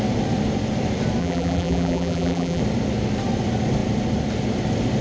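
Cessna 172's piston engine and propeller running steadily in cruise flight, heard from inside the cabin.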